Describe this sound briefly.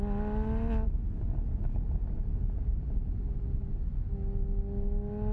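Porsche 718 GT4's flat-six engine through a Soul Performance race exhaust, pulling hard under aggressive throttle, its pitch climbing through the revs with quick upshifts.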